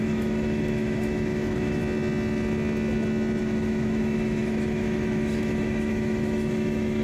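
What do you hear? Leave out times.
Airbus A320 cabin noise in the climb after take-off: the jet engines at climb power give a steady drone with a strong low hum and a fainter high whine above it.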